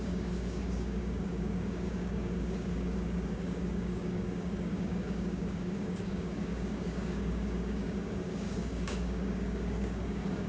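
Steady low mechanical hum, like an engine or motor running, with a brief click about eight and a half seconds in.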